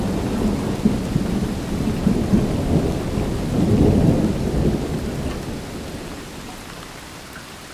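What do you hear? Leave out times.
Thunderstorm: thunder rumbling over steady rain.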